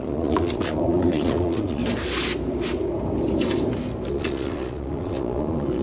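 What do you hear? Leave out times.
Tape being pulled and torn and paper crinkling in the hands, with scattered small clicks and knocks, over a steady low hum.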